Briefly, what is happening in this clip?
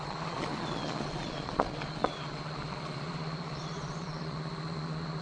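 Diesel locomotive engine running steadily and slowly growing louder, with birds chirping and a few sharp clicks.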